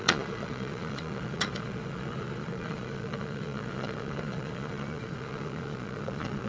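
Fishing boat's engine running with a steady drone, joined by two sharp knocks, about a second and one and a half seconds in, and a few faint ticks.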